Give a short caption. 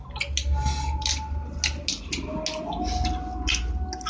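Close-up mouth sounds of eating rice and chicken by hand: a long run of wet chewing and lip-smacking clicks, coming in clusters with short pauses between mouthfuls.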